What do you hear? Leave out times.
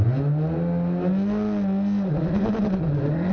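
Ligier JS49's Honda four-cylinder racing engine heard from the cockpit.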